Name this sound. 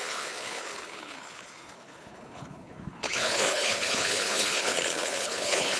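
string trimmer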